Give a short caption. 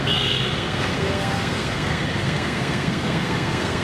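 Steady city street traffic, motorbikes and cars passing close by.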